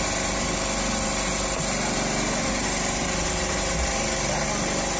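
Fishing boat's engine running steadily, an even hum, with a light click about two seconds in and a low thump near four seconds.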